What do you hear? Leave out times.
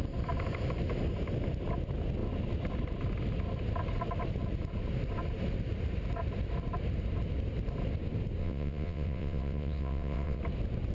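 Airflow rushing over the microphone of a wing-mounted camera on a hang glider in flight: a loud, steady low rumble of wind noise.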